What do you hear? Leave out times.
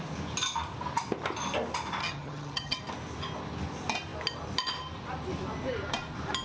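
Commercial kitchen work: utensils, bowls and pans clinking and knocking at irregular intervals over a steady low hum of kitchen equipment.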